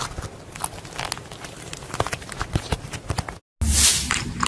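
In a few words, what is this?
clay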